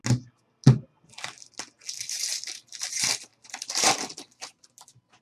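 Two short knocks, then a trading-card pack wrapper torn open and crinkled in the hands, a dense crackling that lasts about four seconds.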